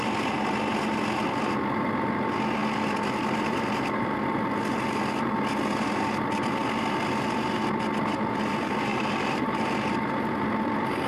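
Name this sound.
drill press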